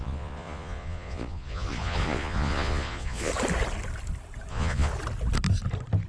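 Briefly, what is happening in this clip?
Kayak paddling on a river: the paddle swishes and splashes in the water.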